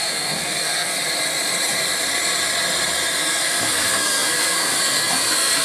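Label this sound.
steam locomotive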